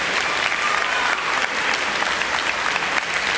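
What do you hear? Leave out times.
Audience of students applauding, many hands clapping steadily throughout.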